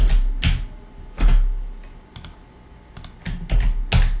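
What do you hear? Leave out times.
Computer keyboard keystrokes and mouse clicks, coming in irregular clusters of sharp taps as new entries are added in software.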